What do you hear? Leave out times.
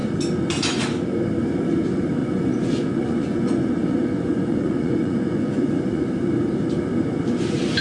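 Hand hammer striking hot steel on an anvil: a few scattered blows.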